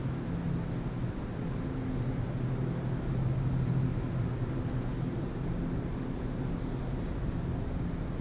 from the station hall, walking to the station platform